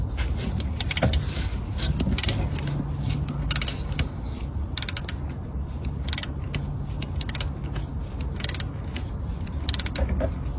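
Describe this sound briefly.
Hand ratchet being worked back and forth on a corroded engine bolt.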